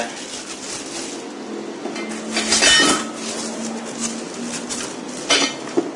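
Packaging being handled on a tile floor: a plastic-bagged pump and a styrofoam packing insert rustled and knocked as they are taken out of the box, with a loud clatter about three seconds in and a smaller knock later.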